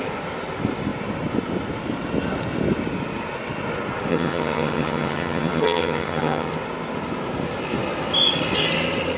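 Bus engines running in a garage yard, with one short horn toot from a departing bus about five and a half seconds in.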